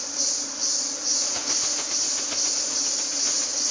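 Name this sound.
insects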